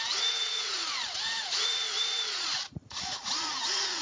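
Cordless drill with a metal twist bit drilling out the plastic plug over a screw in a battery pack's plastic case, its motor whine rising and falling in pitch as speed changes under the trigger and load. It stops briefly about three seconds in, then starts again.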